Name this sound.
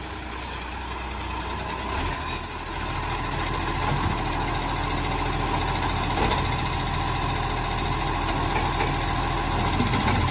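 garbage truck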